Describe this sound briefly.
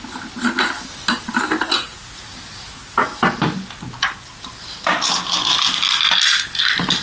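Dry corn kernels poured by hand into the metal measuring cell of a Farmex MT-PRO grain moisture meter, rattling and clicking.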